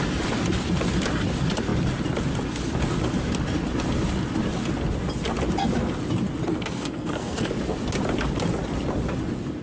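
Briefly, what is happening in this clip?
A car driving over rough, uneven ground: a steady low rumble of engine and tyres, with many knocks and rattles as it bumps along.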